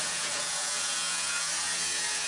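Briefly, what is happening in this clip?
Power saw cutting through the sheet-steel roof of a GMC Savana van to open the hole for a roof vent fan, its motor whine wavering in pitch over a hiss of cutting noise.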